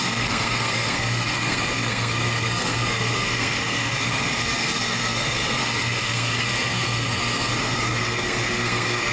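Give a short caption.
Steady hum and hiss of running machinery, with a constant low drone underneath and no change throughout.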